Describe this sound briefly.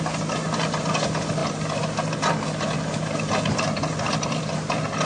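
Tractor engine running at a steady pitch while pulling a potato digger through soil, with irregular rattling and clatter from the implement.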